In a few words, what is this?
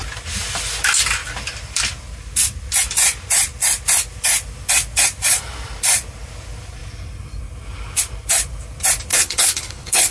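spray paint can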